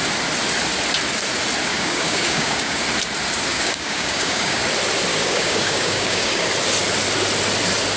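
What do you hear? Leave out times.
Steady rushing noise of water, with a few faint clicks.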